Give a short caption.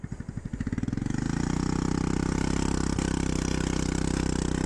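GY6 150cc four-stroke single in a Honda Ruckus scooter, through a straight-pipe exhaust, idling with a fast pulsing beat and a couple of sharp clicks.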